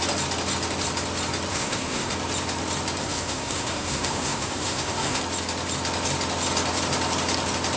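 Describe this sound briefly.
7¼-inch gauge Corpet-Louvet 0-6-0 tank locomotive running on compressed air with its wheels spinning free on a stand, on its first trial after long disuse.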